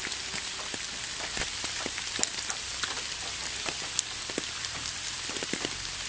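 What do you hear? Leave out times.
Steady forest rain: an even hiss with many separate drops ticking close by, and a low rumble underneath.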